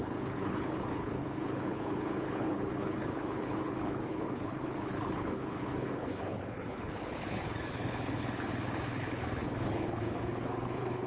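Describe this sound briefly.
Quad bike engine running steadily at riding speed over a dirt trail.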